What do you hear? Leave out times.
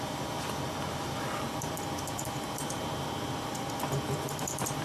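Computer keyboard keys being typed in short runs of a few keystrokes, entering password guesses at a BIOS prompt.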